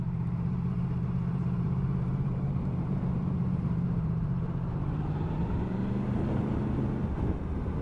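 Yamaha MT-10's crossplane inline-four engine running at low road speed. Its pitch rises slightly about five seconds in and drops back about seven seconds in.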